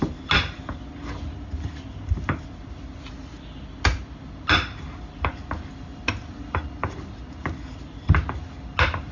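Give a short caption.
Wooden rolling pin working dough on a plastic cutting board.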